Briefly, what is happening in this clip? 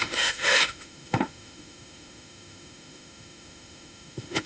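Plastic CD jewel case being handled on a table.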